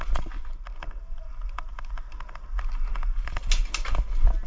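Irregular sharp clicks and knocks over a low rumble, with a cluster of louder clicks near the end.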